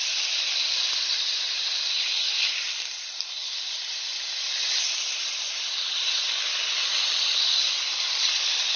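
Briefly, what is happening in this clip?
Steak searing in a hot nonstick frying pan: a steady, high-pitched sizzle.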